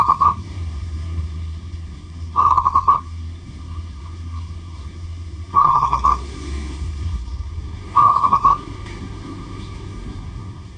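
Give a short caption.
Zebra dove (perkutut) singing.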